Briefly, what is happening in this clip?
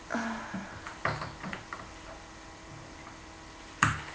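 Scattered small clicks and taps of objects being handled close by.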